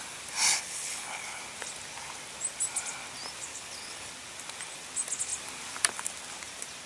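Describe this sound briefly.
Small fire of knife-cut wood shavings, with soft rustling and a few sharp crackles as more shavings are fed in by hand. Faint high chirps sound now and then.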